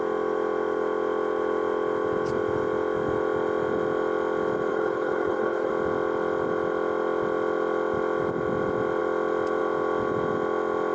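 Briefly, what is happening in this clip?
Air-suspension compressor running steadily, pumping the air bags up toward their maximum pressure. The sound is an even, unchanging drone. The owner calls the compressor not the quietest.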